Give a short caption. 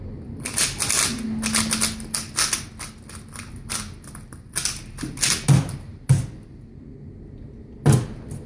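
Yuexiao Pro M stickerless 3x3 speedcube being turned at speed.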